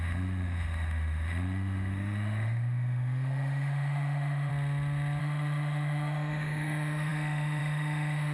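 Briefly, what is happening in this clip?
Model plane's OS 55 AX two-stroke glow engine and propeller, heard from on board, running steadily at high revs.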